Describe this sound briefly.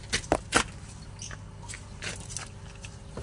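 Scattered short clicks and knocks of hand tools being handled while working under a car.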